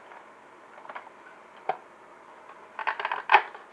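Hard plastic body and chassis of a small Axial SCX24 RC crawler being handled: a few light clicks, then a quick run of clicks and knocks about three seconds in as the body is lifted off the chassis.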